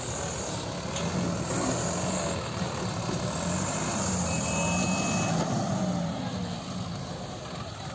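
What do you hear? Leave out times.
Diesel engines of a Sonalika DI 745 tractor and a backhoe loader running hard under heavy load together, their pitch rising and falling as the tractor strains to pull a loaded trailer out of soft earth with the backhoe pushing from behind.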